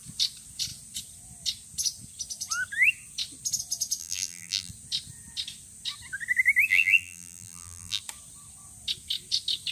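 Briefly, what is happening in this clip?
Rufous-capped babblers calling: scattered short sharp chirps and several rising trilled notes.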